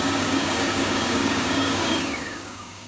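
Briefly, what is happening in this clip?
Wandsworth HD1/T (Anda Series 3000) push-button hand dryer blowing, a rush of air with a steady high whine.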